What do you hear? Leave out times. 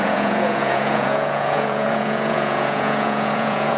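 Detroit Diesel 6-71 two-stroke diesel in a 1948 GMC AD 950 truck, running at low speed as the truck rolls closer.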